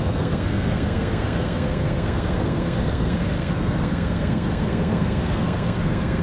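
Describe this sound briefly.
Honda CBR125R's small single-cylinder engine running steadily near full throttle, with wind rushing over the onboard microphone.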